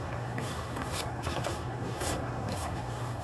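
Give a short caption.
Paper rustling and crinkling with scattered light clicks and taps, as a paper pattern for a square-to-round transition is handled and worked. A steady low hum runs underneath.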